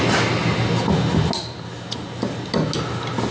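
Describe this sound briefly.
Pliers and a screwdriver clicking and clinking against the metal housing of a Hutchens air sander being taken apart, with sharp clicks at irregular intervals throughout.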